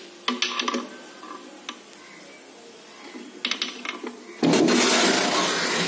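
A few light clicks and knocks, then near the end a sudden loud scraping rumble lasting over a second as the almirah's drawer is slid shut.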